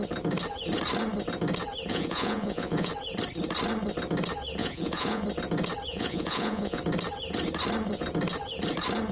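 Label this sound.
hand pump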